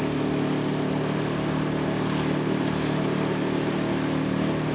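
Outboard motor pushing a small collapsible boat at a steady trolling speed, with an even hum and a rushing hiss of water and wind over it.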